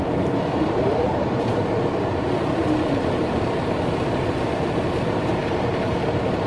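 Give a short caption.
Cabin noise inside a 2017 MCI J4500 coach on the move: its Detroit Diesel DD13 engine and tyre noise run steadily.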